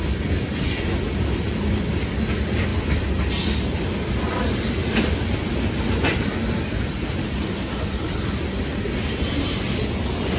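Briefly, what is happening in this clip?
Two freight trains rolling past at once, a train of tank cars close by and a train of boxcars and hoppers beyond it: a steady rumble of steel wheels on rail, with wheels clicking over rail joints every so often.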